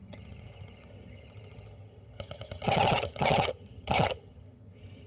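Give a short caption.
Airsoft gun firing in full-auto bursts.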